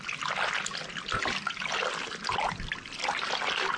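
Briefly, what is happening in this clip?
A hand swishing pepper leaves around in a plastic basin of cold water: irregular small splashes and trickling water.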